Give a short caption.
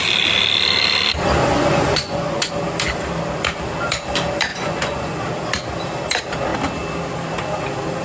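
Belt-driven electric motor of a foundry sand mixer running with a steady whine while moulding sand is worked.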